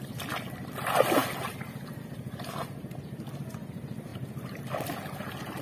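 Water splashing and sloshing around a man wading waist-deep in sea water and handling bamboo stakes. There is one louder splash about half a second in and smaller ones near the middle and end, over a steady low hum.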